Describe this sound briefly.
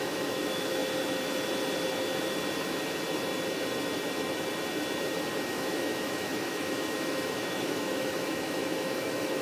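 Steady rushing whine of aircraft turbine machinery running, with a few high steady tones held throughout and no change in pitch or level.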